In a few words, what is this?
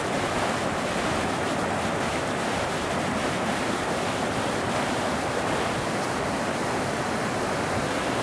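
river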